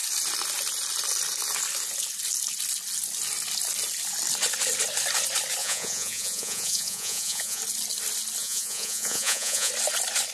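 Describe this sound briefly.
A stream of running water pouring onto soaked rice in a woven bamboo sieve while hands rub the rice to rinse it, giving a steady splashing hiss.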